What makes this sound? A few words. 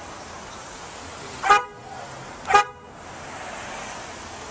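car horn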